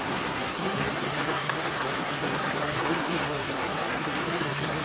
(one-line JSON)
{"title": "磺港溪, Taipei City, Taiwan - Hot spring water sound", "date": "2012-11-09 06:09:00", "latitude": "25.14", "longitude": "121.52", "altitude": "151", "timezone": "Asia/Taipei"}